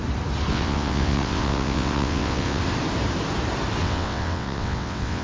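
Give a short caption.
Ocean surf washing onto the beach.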